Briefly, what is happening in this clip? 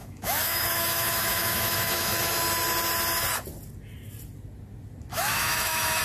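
Cordless drill boring two holes through the wooden side bar of a beehive frame.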